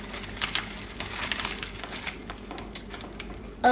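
Candy packaging crinkling and crackling in hands as a chocolate frog box and wrapper are opened, in short irregular bursts. A child's voice starts with a held sound near the end.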